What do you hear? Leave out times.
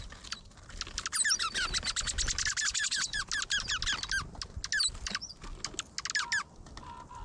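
Small songbirds feeding on a wooden platform feeder: scattered clicks and knocks of beaks pecking seed and birds landing on the tray.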